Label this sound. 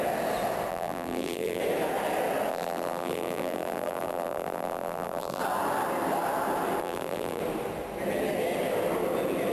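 voices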